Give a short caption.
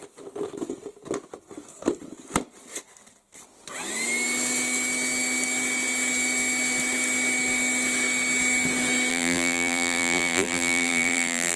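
Clicks and knocks from handling a Makita DCL180 18V cordless handheld vacuum.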